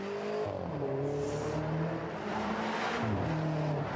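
BMW X6 engine revving hard as the SUV accelerates away. Its pitch climbs, drops back about a second in, climbs again and dips once more near the end.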